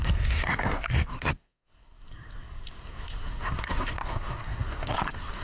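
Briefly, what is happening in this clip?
Scattered clicks, clinks and scrapes of a trad climber moving on rock: rack gear clinking and hands and shoes scraping the stone, over a low rumble.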